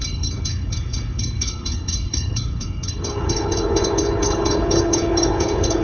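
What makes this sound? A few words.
train horn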